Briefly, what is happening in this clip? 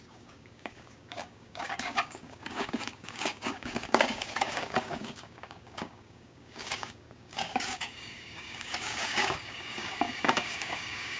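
A small dog chewing and smacking on food fed from a plastic fork, with the fork clicking and scraping on a foam plate.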